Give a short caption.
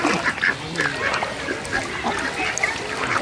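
Domestic ducks quacking, a steady run of short repeated calls.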